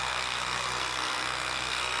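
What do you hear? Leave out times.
Corded hammer drill boring a pilot hole through the wooden bottom plate into the concrete slab for a Tapcon anchor.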